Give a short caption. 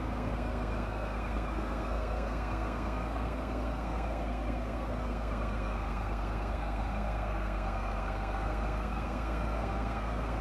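Heavy construction vehicle's diesel engine running steadily. The deep, even engine note holds without a change in speed and with no sharp knocks.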